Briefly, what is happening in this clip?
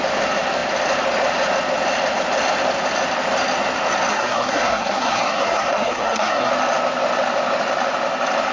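Tatra 815 tipper truck's air-cooled diesel engine running steadily under way at low speed.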